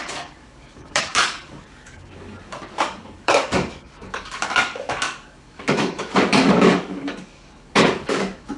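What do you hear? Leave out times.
Dishes and plastic food-storage containers clattering and knocking as they are handled, stacked and set down on a countertop during kitchen tidying.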